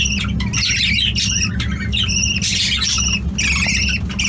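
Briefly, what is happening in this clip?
Budgerigars chattering in a continuous stream of rapid, high chirps and warbles.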